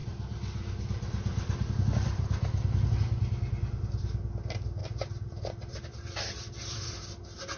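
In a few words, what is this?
hands on speaker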